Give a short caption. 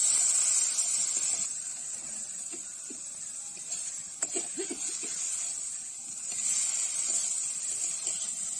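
Boiled potato pieces and pulses sizzling in hot oil in an iron wok, a steady loud hiss, with the clicks and scrapes of a steel spatula stirring them.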